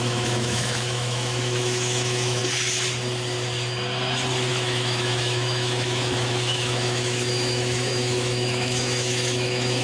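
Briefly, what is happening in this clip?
Bissell vacuum cleaner running steadily, its crevice tool on the hose sucking up fluff, paper bits and gritty dirt, with an irregular crackle and rattle of debris being drawn up the hose over the steady motor hum.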